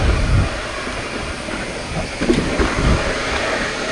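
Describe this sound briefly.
Mountain bike rolling over a dirt singletrack: a steady rumble and rattle from the tyres and bike over the bumps, with a few louder jolts.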